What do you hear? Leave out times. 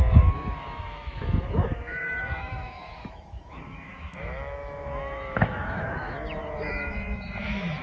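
A flock of sheep bleating, with many overlapping calls all through and several brief low rumbles in between.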